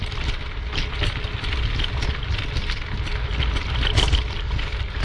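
Wind buffeting a moving camera's microphone as a low, steady rumble, with faint, irregular footfalls on a rocky dirt trail.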